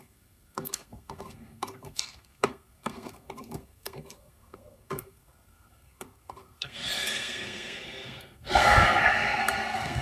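Steel tweezers clicking and tapping as small lock pins are picked out and set into a plastic pin tray, in scattered light clicks. In the second half come two longer soft breathy noises.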